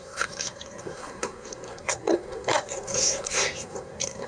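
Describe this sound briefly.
Close-up eating sounds: wet chewing, crunching and lip smacks of rice, curried chicken and chili sambal with petai beans, eaten by hand, in many short irregular clicks.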